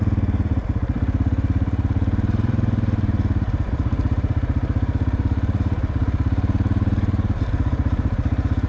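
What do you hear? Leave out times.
A machine running with a steady low drone that holds the same level and pitch throughout.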